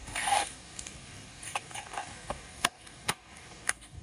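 A die-cast toy car and chunks of ice being handled on wet concrete: a short scrape, then about six sharp clicks and knocks.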